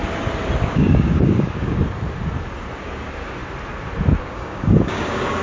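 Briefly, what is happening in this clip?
Wind buffeting an outdoor camera microphone in irregular low gusts over a steady background hiss. The background shifts abruptly a few times.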